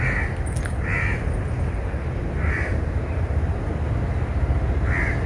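A bird calling four times, short separate calls spaced unevenly over a few seconds, over a steady low rumble.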